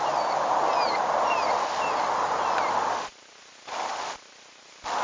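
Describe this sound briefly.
Steady rushing outdoor background noise with a bird calling in short, high, falling chirps through the first two-thirds.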